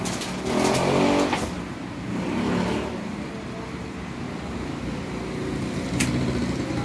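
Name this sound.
vehicle engine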